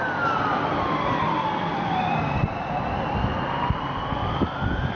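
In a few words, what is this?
siren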